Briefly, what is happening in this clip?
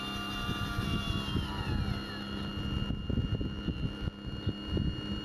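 Radio-controlled model Hitachi hydraulic excavator running: a steady whine from its hydraulic pump and valves.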